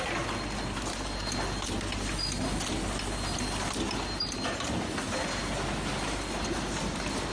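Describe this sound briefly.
Yogurt-cup case-packing line running: conveyors and plastic cups rattle steadily, with many sharp clicks from the robot packer and the cups, over a low machine hum.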